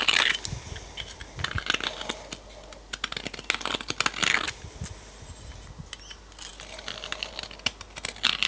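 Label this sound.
deburring tool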